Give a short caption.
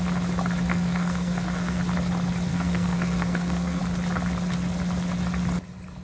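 Doenjang jjigae (soybean paste stew) bubbling at a rolling boil in a pot, over a steady low hum.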